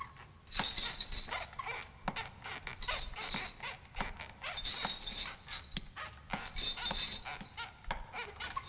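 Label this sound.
chains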